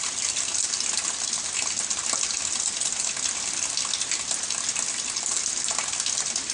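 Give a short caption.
Steady rain pattering on leaves and foliage: an even hiss scattered with many small drop ticks.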